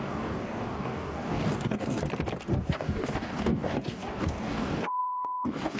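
Scuffle in the back seat of a police car: a rapid run of knocks, bumps and rustling as bodies wrestle against the seat and door, over a steady noise. About five seconds in, the sound cuts out briefly to a single steady beep.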